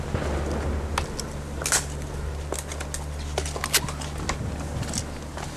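Footsteps crunching over dry twigs and brush, with a scatter of sharp snaps and crackles, the loudest about one and a half and three and a half seconds in, over a low steady drone.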